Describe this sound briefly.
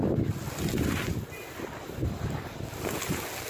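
Pure charcoal crumbled by gloved hands onto a hard floor.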